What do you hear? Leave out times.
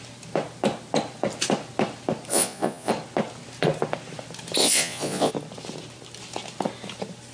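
American Eskimo puppy playing roughly with a rubber squeak toy on a hardwood floor.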